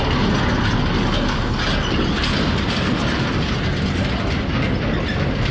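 Steady low rumble and clatter of a vehicle travelling over a rough, partly unpaved road, with irregular rattling knocks.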